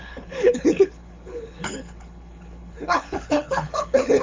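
A group of young men laughing and chuckling, with one sharp clink of tableware about two seconds in.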